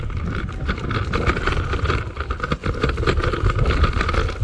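Small wheels rolling over the concrete of a skate bowl: a steady rumble with many small clicks and knocks, while the camera rides along.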